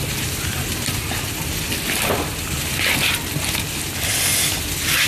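Wet duck feathers being plucked by hand: several short, rustling rips as feathers are pulled out, over a steady hiss.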